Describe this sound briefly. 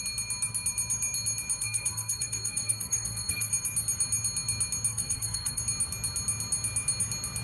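An electric bell rings rapidly and steadily.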